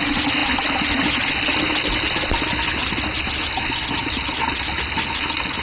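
Water running steadily through a tabletop dam model, splashing over the spillway and pouring through a V-notch weir. One sharp click sounds a little before halfway through.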